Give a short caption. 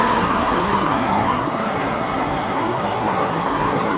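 Outdoor street traffic noise.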